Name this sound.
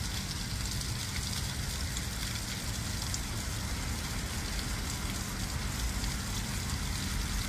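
water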